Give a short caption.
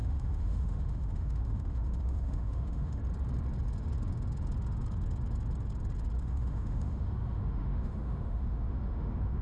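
Steady low road and engine noise of a moving car, heard from inside the cabin.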